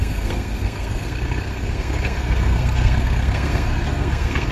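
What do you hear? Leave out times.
Mahindra 575 tractor's diesel engine running steadily as it pulls a trailer over rough ground.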